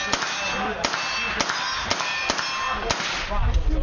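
A suppressed AR-15-type carbine firing a quick string of about eight semi-automatic shots through a Thermal Defense Solutions Spectre 3D-printed suppressor. Each shot is a sharp crack with a brief metallic ring, and the firing stops a little after three seconds in.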